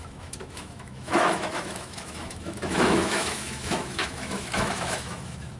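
Scrap sheet metal being handled and shifted, a run of rattling, scraping clatter that starts about a second in and eases off near the end.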